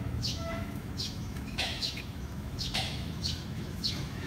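Small frog giving short, high chirps, about seven of them at irregular intervals of roughly half a second.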